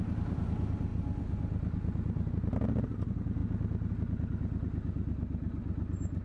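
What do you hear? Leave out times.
Triumph Scrambler 1200 XC's parallel-twin engine heard from the rider's seat on the move.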